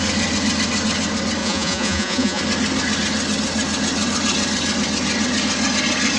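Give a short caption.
Via Rail diesel-electric locomotive idling with a steady engine drone.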